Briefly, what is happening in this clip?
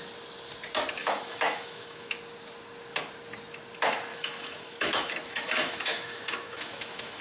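Socket ratchet clicking in short, uneven runs, with metal tools clinking, as the lock nuts on the new upper ball joint's bolts are tightened.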